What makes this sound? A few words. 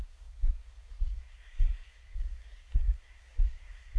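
footsteps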